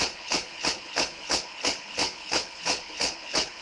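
Nerf Vulcan EBF-25 belt-fed blaster firing full auto: its battery-driven motor cycles the plunger in an even run of about three shots a second, each a loud click, over a steady whir of the mechanism, stopping right at the end.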